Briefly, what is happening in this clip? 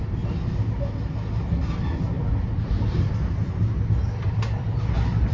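Inside a moving NJ Transit Comet passenger coach: the steady low rumble of the train running along the track.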